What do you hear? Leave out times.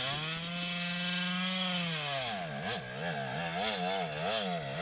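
Enduro motorcycle engine held at high revs while the rear wheel spins in bog.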